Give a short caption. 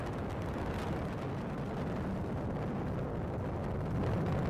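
Falcon 9 rocket's nine Merlin engines in flight during ascent.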